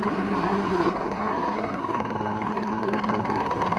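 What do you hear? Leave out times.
Mosquito ultralight helicopter running steadily, its engine and rotor giving a constant hum that swells a little now and then.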